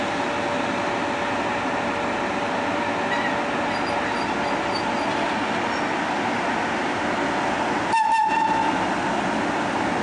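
Steam train of Gr 740 locomotives running steadily with a continuous rumbling rattle. About eight seconds in comes one short whistle blast.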